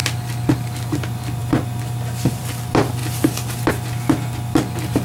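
Irregular sharp taps, roughly one or two a second, of a VersaMark ink pad being dabbed onto an unmounted rubber stamp to ink it, over a steady low hum.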